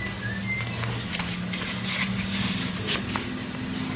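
Soft rustling and a few light taps of paper printouts and cards being handled, over a faint low hum.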